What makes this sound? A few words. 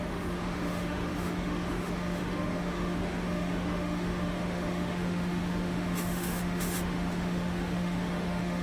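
machine hum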